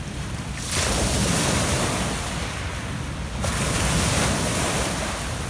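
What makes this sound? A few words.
lake waves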